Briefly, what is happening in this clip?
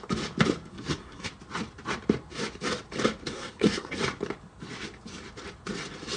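A small spoon scraping and stirring stiff peanut butter cookie dough packed with chips in a small bowl, in quick, uneven strokes. The dough is stiff because the butter is still too cold to have softened.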